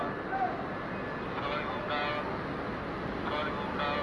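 Steady, loud noise of road traffic and heavy vehicles, with indistinct voices about two seconds in.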